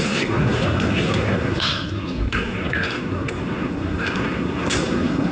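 Close-miked eating of sauce-covered snow crab legs: wet sucking and slurping at the shells, with a few sharp clicks as shells are snapped and cracked, the clearest about one and a half, two and a half and four and a half seconds in.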